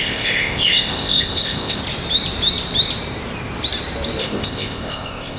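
Songbirds chirping and singing in a forest: quick bright chirps, a run of short repeated notes and fast upward-sweeping whistles over a steady background hiss.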